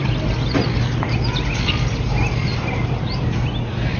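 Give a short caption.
Birds chirping with short, scattered calls over a steady low background hum.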